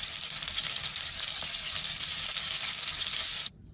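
Whole skinned bats frying in hot oil in a pan: steady sizzling with fine crackles, which stops abruptly shortly before the end.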